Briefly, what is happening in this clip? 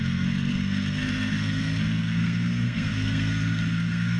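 Suzuki SV650 V-twin racing motorcycle engine under hard acceleration, its pitch climbing and dropping back at each gear change.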